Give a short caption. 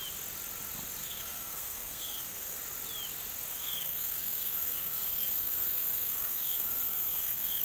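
Bush ambience: a steady high insect buzz.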